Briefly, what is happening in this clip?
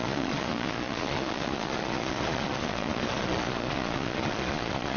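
Double-stack intermodal container cars of a freight train rolling past at speed: a steady, loud rumble of steel wheels on the rails.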